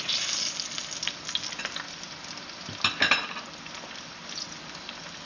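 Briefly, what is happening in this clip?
Slices of fatback frying in grease in a cast-iron skillet, a steady sizzle with scattered sharp pops and clicks. A fork scrapes and clinks against the pan as the pieces are turned.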